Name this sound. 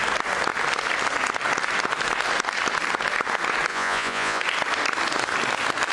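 applause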